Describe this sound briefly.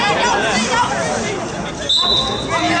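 Players and a small crowd of spectators chattering and calling out around an open football pitch.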